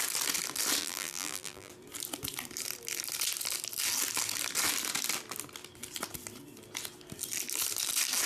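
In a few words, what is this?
foil wrapper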